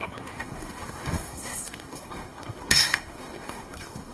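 Metal fork clinking and scraping against a stainless-steel frying pan while scooping up creamy pasta, with a few light clicks and one louder scrape about three seconds in.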